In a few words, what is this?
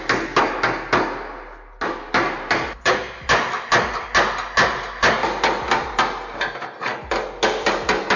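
hammer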